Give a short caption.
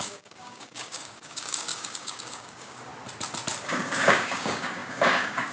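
Water sloshing and splashing as a plastic gold pan is dipped and swirled in a tub of muddy water.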